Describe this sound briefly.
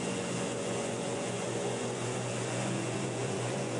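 Motor of an aluminium flat-bottom boat running steadily under way.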